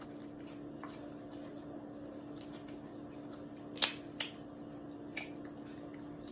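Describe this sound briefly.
Eating sounds: scattered short wet clicks and lip smacks while fried seafood is chewed and picked apart by hand.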